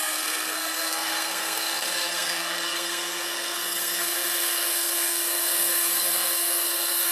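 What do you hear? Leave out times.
A 700-size electric model helicopter (a Lockheed XH-51 scale model) winding up its rotor.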